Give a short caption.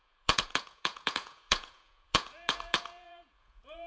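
Rapid pistol fire from several shooters at once.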